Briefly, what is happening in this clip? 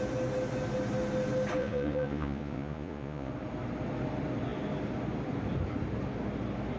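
MTR M-Train door-closing warning.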